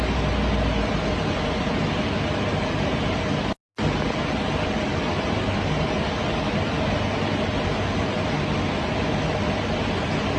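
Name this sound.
background noise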